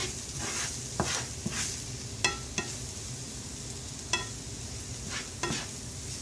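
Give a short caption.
Vegetables sizzling in a nonstick skillet while a slotted spatula stirs them, the spatula clicking against the pan a few times. The mix is sautéed pepper, celery, onion and spinach with mayonnaise and flour.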